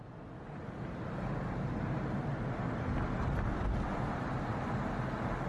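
A car driving along, its steady road and engine noise growing louder over the first couple of seconds.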